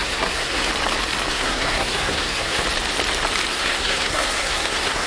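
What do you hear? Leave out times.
Steady rain falling on street and pavement: an even hiss with scattered drop ticks.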